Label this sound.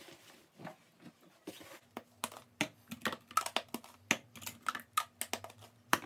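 baby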